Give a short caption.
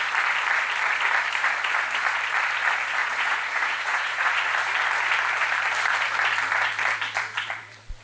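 Audience applauding.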